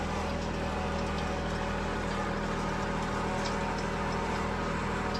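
Kubota L3901 tractor's diesel engine running steadily at an even speed as the tractor drives along.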